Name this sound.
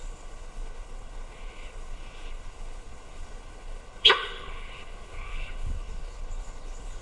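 sambar deer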